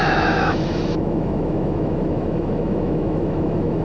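Steady drone of a Daher TBM 960's turboprop engine and propeller, heard inside the cockpit in cruise flight. A brief steady tone sounds over it in the first second.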